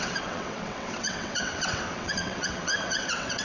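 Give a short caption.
Dry-erase marker writing on a whiteboard: quiet, short, high squeaks in quick clusters, one per stroke, with brief pauses between words.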